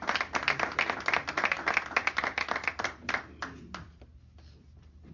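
A small audience applauding with close, distinct hand claps. The clapping dies away about three seconds in, leaving a few scattered claps.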